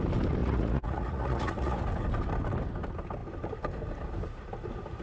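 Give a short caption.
Ice boat running fast over lake ice: a steady rush of wind noise on the microphone over the rumbling hiss of the runners on the ice.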